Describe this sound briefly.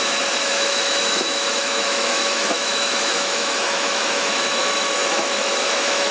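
Small 2-in-1 vacuum cleaner/blower running steadily in suction mode, sucking up scraps of paper from a tiled floor through a long rigid nozzle: a steady rushing whine.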